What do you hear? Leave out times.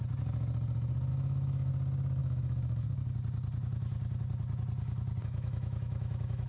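Polaris RZR Turbo side-by-side's engine running low and steady while it crawls over rocks, its note shifting abruptly a few times, with short bursts of voices over it.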